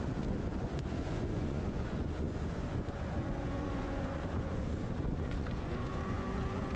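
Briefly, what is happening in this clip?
Polaris snowmobile engine running under throttle, its pitch rising and falling again and again as the rider speeds up and eases off, over a steady rushing noise.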